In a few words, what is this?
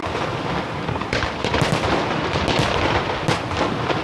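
fireworks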